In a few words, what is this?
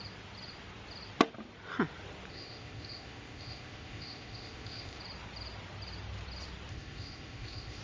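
insects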